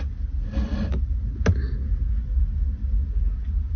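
A few faint clicks, the sharpest about one and a half seconds in, with a soft rustle about a second in, over a low steady rumble.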